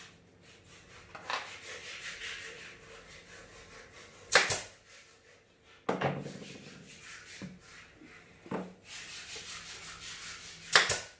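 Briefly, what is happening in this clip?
Pneumatic nail gun driving nails into the plywood panels of a speaker box.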